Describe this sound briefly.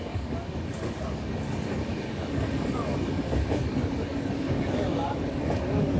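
Moving Indian Railways passenger coach heard from its open doorway: steady wheel-and-rail running noise with clicks as the wheels cross rail joints.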